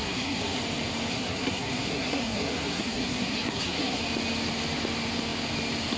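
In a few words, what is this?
machinery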